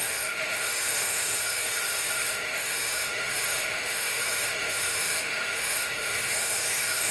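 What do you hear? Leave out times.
Bench grinder running steadily while a small wet nagasui agate cabochon is held against its spinning wheel: a constant motor hum under the rubbing hiss of stone on the wheel as the cabochon is ground to shape.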